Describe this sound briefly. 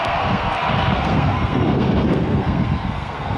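A propeller airplane's engine passing overhead.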